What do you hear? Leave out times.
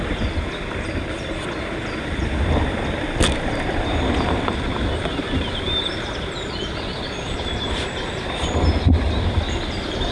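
Pond-side outdoor ambience: small birds chirping faintly and a low rumble of wind on the microphone.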